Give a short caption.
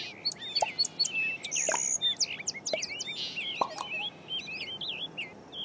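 Many small birds chirping and calling at once: a dense chorus of quick, high, overlapping chirps and trills over a steady background hiss.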